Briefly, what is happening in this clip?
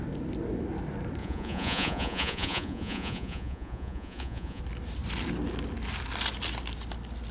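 A Yorkshire terrier tearing and chewing a sheet of paper.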